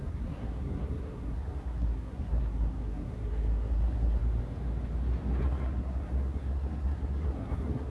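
Outdoor background noise: a low, uneven rumble with a faint hiss above it and no distinct events.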